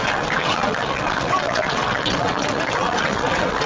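Many voices talking and calling at once from a group of rugby players and officials gathered on an outdoor pitch, with no single voice standing out.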